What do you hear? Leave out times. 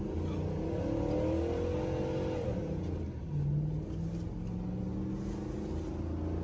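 Ram 1500's 5.7-litre Hemi V8 revving hard during snow donuts, heard from inside the cab. Its pitch rises and falls in two long sweeps.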